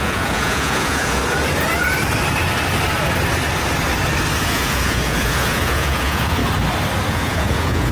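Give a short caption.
Busy city street traffic: a continuous rumble of engines and tyres, with several vehicles passing close, one after another.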